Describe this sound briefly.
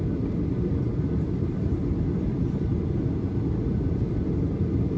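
Steady cabin rumble of a Boeing 737-800 in flight, from its engines and the airflow over the fuselage, with most of the sound low down and no change in level, as the aircraft descends towards landing.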